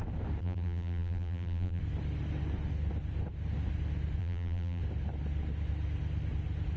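Wind buffeting the microphone over the steady low drone of a passenger ferry under way, with the wake rushing along the hull.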